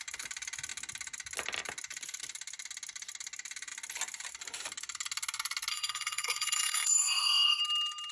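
A single bell-like ding about seven seconds in, a sharp strike that rings on in several clear tones and dies away within a second or so. A short light knock sounds about a second in.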